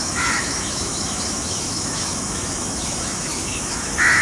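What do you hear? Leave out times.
Birds calling outdoors.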